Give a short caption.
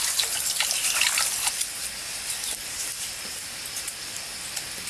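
Water trickling and splashing from a small spout into a pond.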